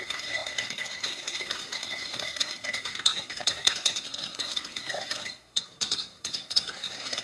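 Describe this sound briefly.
Stainless wire whisk beating a thin mix of oil, milk and sugar in a glass bowl to dissolve the sugar: a fast, continuous rattle and clink of the wires against the glass, stopping briefly a few times.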